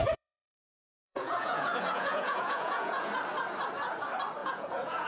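A moment of talking that cuts off abruptly, a second of dead silence, then a steady wash of many people laughing, like a laugh track.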